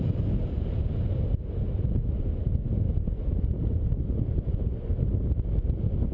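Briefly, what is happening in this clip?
Wind noise from the airflow of paraglider flight buffeting the camera's microphone: a loud, steady low rumble.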